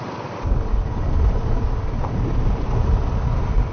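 Royal Enfield Bullet motorcycle riding in traffic, its engine running under road noise. About half a second in, the sound jumps suddenly to loud, low, irregular wind buffeting on the microphone.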